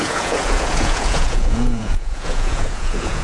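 Wind buffeting the microphone on a small fishing boat, over the wash of the sea. The low rumble grows much stronger about half a second in.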